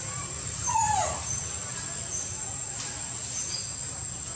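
Infant macaque giving a short whimpering call that falls in pitch about a second in, preceded by a fainter short call: the plaintive cry of a hungry baby monkey. A steady high insect-like hiss runs underneath.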